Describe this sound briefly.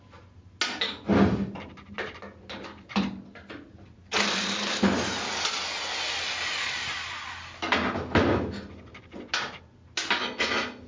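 Corded electric impact wrench hammering on a stubborn fastener on the ATV's rear axle hub.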